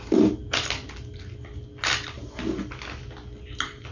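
Mouth sounds of someone eating a small hard candy: about five short wet smacks and clicks, the loudest just after the start.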